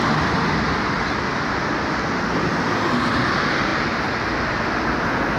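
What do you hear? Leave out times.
Road traffic passing close by.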